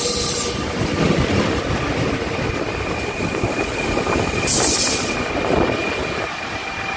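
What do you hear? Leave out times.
Double-decker electric commuter train rolling slowly into the station along the platform.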